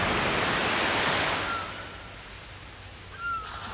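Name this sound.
ocean waves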